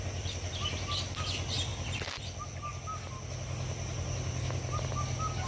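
Birds chirping in short repeated phrases over a steady low hum and a thin, steady high tone. One short, sharp noise about two seconds in is the loudest sound.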